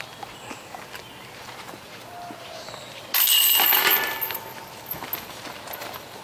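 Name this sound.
disc golf basket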